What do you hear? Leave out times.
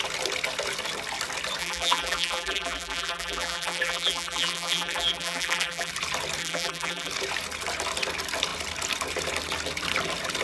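A stream of water pouring from a pipe into a shallow metal basin of water, a steady splashing and trickling as ducklings paddle in it, with a few faint high duckling peeps now and then.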